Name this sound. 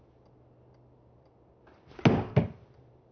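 dishes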